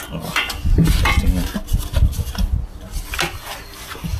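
A plastic petrol jerrycan with a flexible spout being handled and readied to pour: a few knocks and clicks of plastic, the sharpest about three and a half seconds in.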